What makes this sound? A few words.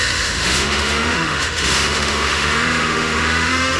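tiller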